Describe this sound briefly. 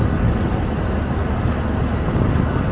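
Train running with a steady low rumble.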